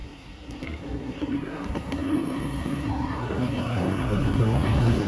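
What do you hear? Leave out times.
A motor vehicle's engine getting louder.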